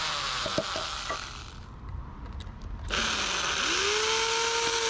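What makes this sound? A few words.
electric drill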